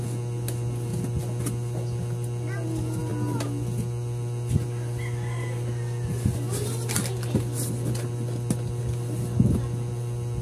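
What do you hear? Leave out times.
Boxed and bagged snack goods being taken out of a cardboard box and set down.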